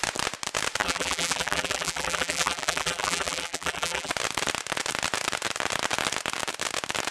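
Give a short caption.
Crackling ground fountain (a 'Crackling Vulkan' firework) burning: a loud, dense, unbroken crackle of countless tiny pops as it sprays crackling sparks a few metres high.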